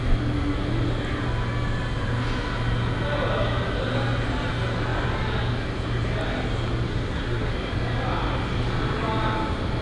Fengshi Rd., Shigang Dist., Taichung City - Next to the factory
Out of the factory, Factory sound, Traffic sound, Bird call, Binaural recordings, Sony PCM D100+ Soundman OKM II
Taichung City, Taiwan, 1 November 2017